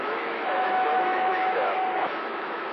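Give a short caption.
Voices coming over a CB radio receiving channel 28 skip: garbled, narrow-sounding radio speech that the listener can barely make out, with voices overlapping.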